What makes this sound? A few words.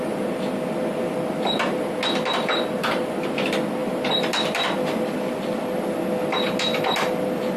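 keyboard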